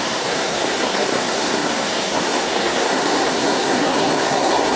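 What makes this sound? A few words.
traffic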